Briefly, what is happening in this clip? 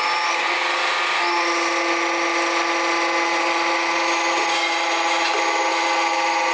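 Fire extinguisher cylinder deep drawing press running.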